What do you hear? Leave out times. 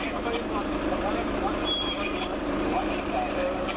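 Fire truck's engine running steadily with a constant hum, with voices in the background.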